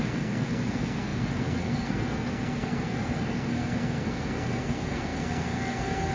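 Steady drone of machine-shop machinery with a low hum, joined about halfway through by a thin steady whine.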